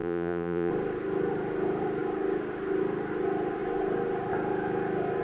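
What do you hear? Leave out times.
A steady motor hum holding a few constant tones.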